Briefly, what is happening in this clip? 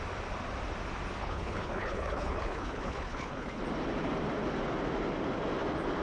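Jet engine noise from a Boeing 777-200ER's twin Rolls-Royce Trent turbofans.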